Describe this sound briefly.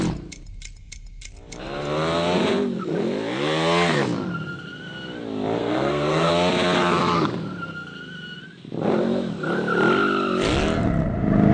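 KTM 1290 Super Duke R Evo's V-twin engine revving up and dropping back over and over as the bike drifts, with tires squealing at several points.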